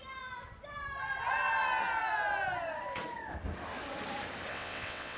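A dolphin leaping from a show pool and crashing back in with a big splash, followed by a steady hiss of falling spray and churned water. Just before the splash, many spectators' voices rise in shouts and cheers, the loudest part.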